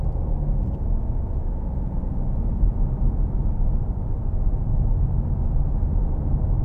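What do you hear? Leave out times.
Cabin noise of a Mercedes-Benz C300 BlueTEC Hybrid driving at speed: a steady low rumble of its 2.1-litre four-cylinder diesel and the tyres on the road.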